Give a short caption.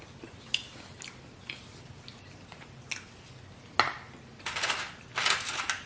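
Close-up eating sounds.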